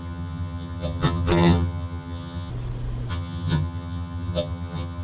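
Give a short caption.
Small scattered metallic clicks and taps from a screwdriver working on an opened hard drive.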